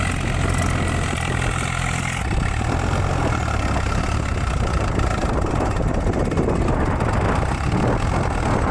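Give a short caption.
Swaraj 735 XT tractor's three-cylinder diesel engine running steadily.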